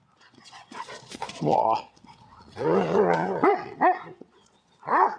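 Dogs barking and growling in play: one long rough growling bark, then a few short barks.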